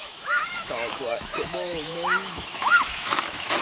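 Indistinct voices of people around the track: short calls and exclamations rising and falling in pitch, none of them clear words.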